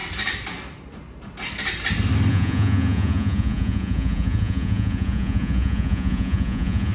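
Bajaj Pulsar NS200's single-cylinder engine being started: the electric starter cranks for about two seconds. The engine catches just under two seconds in and settles into a steady idle.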